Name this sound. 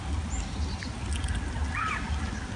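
bird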